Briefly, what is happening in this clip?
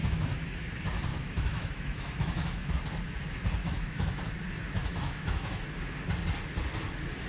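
Freight train of open-top wagons rolling past close by: a steady rumble of wheels on the rails with a continuous clickety-clack as the wheels cross the rail joints.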